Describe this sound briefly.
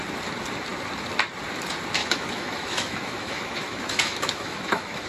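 Thunderstorm rain and wind making a steady, dense roar, with scattered sharp taps and cracks through it.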